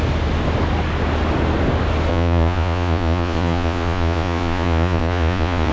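Surf breaking and washing up the beach, with wind buffeting the microphone as a steady low rumble underneath.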